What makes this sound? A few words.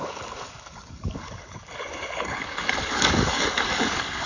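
dog swimming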